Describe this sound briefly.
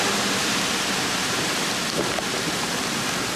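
Steady hiss of tropical-storm rain and rushing floodwater.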